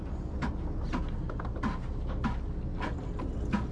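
Boat engine running with a steady low drone, with a short sharp knock repeating about every 0.6 seconds over it.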